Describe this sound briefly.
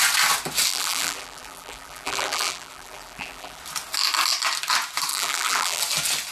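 Clear plastic wrap crinkling and tearing as it is cut with a knife and peeled off a ceramic cat drinking fountain, in several loud bursts with short pauses between.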